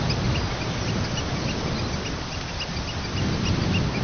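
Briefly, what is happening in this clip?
Wind buffeting the microphone, a steady low rumble, with small birds chirping over it in quick strings of short high notes.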